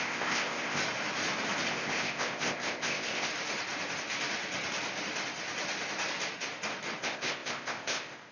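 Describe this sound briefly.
Galvanized metal trash cans and a large plastic barrel beaten with drumsticks by a percussion ensemble.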